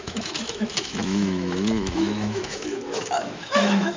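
A person's voice drawing out a long, wavering low note for about a second and a half, starting about a second in, among many short clicks and handling noises.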